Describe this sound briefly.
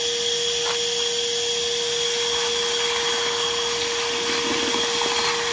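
Ridgid 18V cordless 9-gallon NXT wet/dry shop vac running steadily, a constant motor whine with a fixed pitch, with a few light clicks.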